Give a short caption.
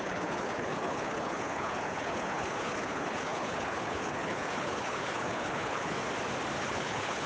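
Steady rushing wind over a motorcycle-mounted camera's microphone at riding speed, with no clear engine note standing out.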